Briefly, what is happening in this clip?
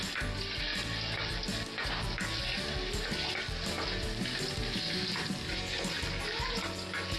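Small pieces sizzling in hot oil in a wide aluminium wok, stirred with a spatula whose strokes give irregular scrapes and taps against the pan over the steady sizzle.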